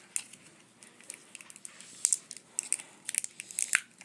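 Plastic wrapping on a Grossery Gang blind-pack can crinkling as it is handled: scattered small crackles, thickening into quick bunches about two seconds in and again near the end.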